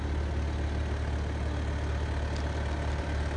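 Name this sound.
diesel engine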